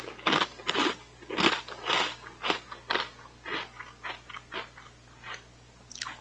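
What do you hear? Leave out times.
A person chewing crunchy food close to the microphone.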